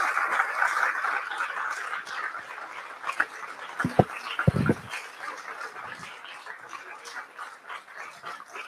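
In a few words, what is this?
applause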